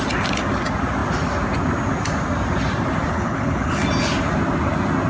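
A steady low background rumble, with a few brief faint rustles and clicks of a stack of trading cards being handled and shuffled.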